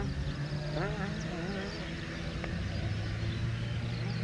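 Twin electric motors and propellers of an FMS P-38 Lightning RC model plane in flight overhead, a steady buzzing whine whose pitch wavers about a second in.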